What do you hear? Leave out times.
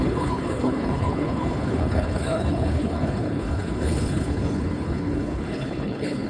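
MBTA Green Line light-rail cars running through an underground station.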